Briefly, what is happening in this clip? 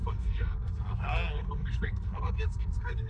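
Steady low rumble of road and engine noise inside a moving car's cabin, with men talking and murmuring over it.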